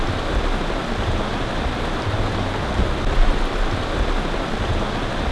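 Steady rain falling, an even hiss. A plucked acoustic guitar note comes in right at the end.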